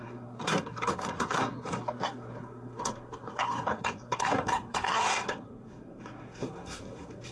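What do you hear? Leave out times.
Dishes and cutlery clattering as plates are handled, in clusters of sharp clinks and knocks.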